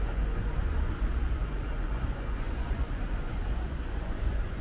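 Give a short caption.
City street ambience: steady road traffic, heaviest in the low end, with passers-by talking.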